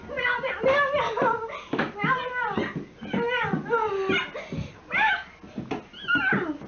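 Children's high-pitched voices, talking or vocalizing in short, sliding phrases throughout.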